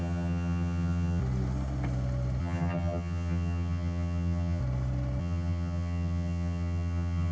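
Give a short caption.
CAT 305.5E2 mini excavator's diesel engine running steadily under hydraulic load as it digs soil and swings it into a dump truck, its note dipping briefly a few times.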